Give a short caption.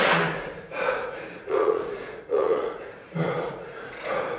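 Heavy breathing from physical exertion.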